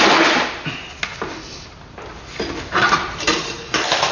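Metal hand tools clanking and scraping against the dirt bike's front-wheel hardware while a stuck fastener is worked on, opening with a loud rush of noise and followed by scattered knocks and scrapes.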